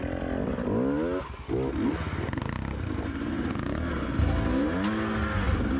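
Off-road motorcycle engine revving, its pitch rising and falling several times with each twist of the throttle.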